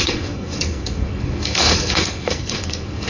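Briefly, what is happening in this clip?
Aluminium frame bars of a portable projector screen clacking against each other as they are lifted and shifted in their nylon carry bag.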